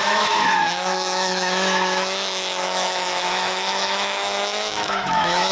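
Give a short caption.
Toyota Corolla KE70 drift car engine held high in the revs, dipping and surging again and again as it is driven sideways, with the tyres squealing and skidding throughout.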